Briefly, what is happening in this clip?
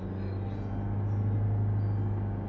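Car engine and road noise heard from inside the cabin while driving.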